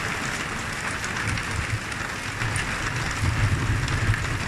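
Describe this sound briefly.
Heavy rain mixed with hail pattering densely on a corrugated plastic roof overhead, a steady hiss of many small impacts that eases slightly.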